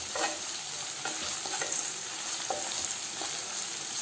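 Chopped onions, green chillies and curry leaves sizzling in oil in a non-stick kadai, stirred with a wooden spatula that scrapes and knocks against the pan several times.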